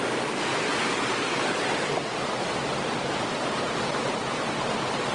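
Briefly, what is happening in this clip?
Rushing water of a rocky mountain stream and its small waterfalls, a loud, steady, even rush.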